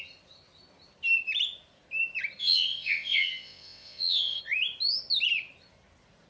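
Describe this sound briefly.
Oriental magpie-robin (kacer) singing.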